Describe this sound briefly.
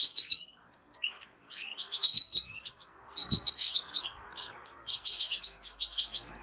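European goldfinch singing: a long, busy run of quick twittering and trilled phrases with a few rising notes.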